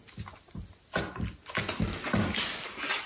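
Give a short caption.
Slime being scooped and squeezed by hand.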